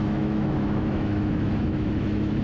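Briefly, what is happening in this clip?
Jet ski engine running steadily under way, heard from on board over the rush of water and wind.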